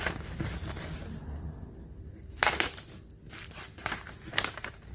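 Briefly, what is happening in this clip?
A pencil ticking entries off on a paper sheet while the paper is handled: short scratches and rustles at irregular intervals.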